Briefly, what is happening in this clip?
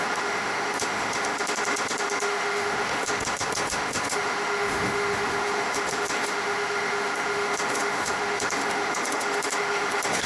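Kitchen knife chopping an onion on a wooden cutting board: sharp taps of the blade striking the board in quick runs of several strokes, over a faint steady hum.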